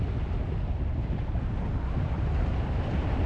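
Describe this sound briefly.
Waves washing and splashing against the shore just below, with steady wind noise buffeting the microphone.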